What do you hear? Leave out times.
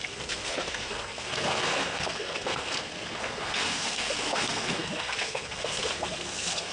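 Water splashing, sloshing and spattering as African elephants wade, drink and spray water in a shallow waterhole, in many short irregular splashes.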